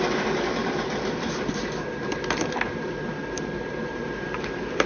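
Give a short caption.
Pen scratching and tapping on sketchbook paper as a drawing is inked, with a few sharp clicks and a steady faint hum underneath.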